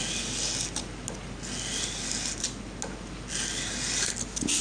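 A small cast-aluminium part is rubbed back and forth on abrasive cloth laid on a steel bench, to lap its face flat. The sound is a series of gritty, hissing strokes, each under a second, with a few sharp clicks between them as the part is lifted and set down.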